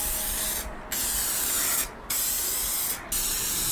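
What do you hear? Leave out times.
Aerosol can of epoxy primer spraying with a steady hiss.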